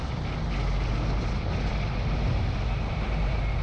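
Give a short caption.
Car driving along a narrow road, with steady engine and tyre noise and wind buffeting the microphone mounted on the bonnet.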